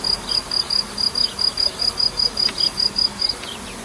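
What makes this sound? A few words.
cricket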